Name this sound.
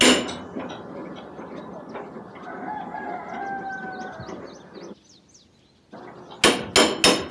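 rooster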